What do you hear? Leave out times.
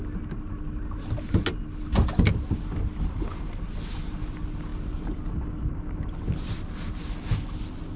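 Small aluminum fishing boat drifting: a steady low rumble of wind and water, with scattered knocks and clicks.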